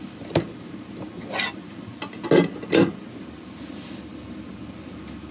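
Handling sounds of a baked cake in baking paper on a wooden board: a click, a brief rustle of the paper, then two loud knocks in quick succession about two and a half seconds in.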